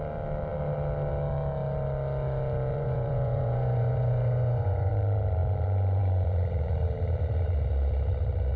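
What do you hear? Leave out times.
Mini John Cooper Works R56's 1.6-litre turbocharged four-cylinder through a decatted, non-resonated exhaust, heard right at the twin tailpipes while driving.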